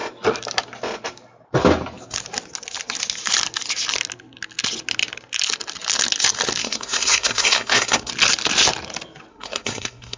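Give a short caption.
Trading cards and a pack wrapper being handled: a dense run of crinkling, rustling and quick clicks as the pack is torn open and the cards are thumbed through.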